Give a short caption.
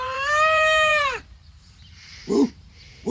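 A man doing animal impressions with his voice: two short harsh calls.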